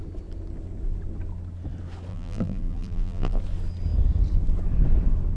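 Wind buffeting the microphone on a moving kayak: a steady low rumble that grows stronger in the second half, with a few sharp clicks about two and a half and three and a half seconds in.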